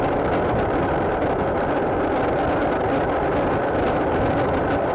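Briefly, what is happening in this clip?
Motorcycle engine idling with a steady tone.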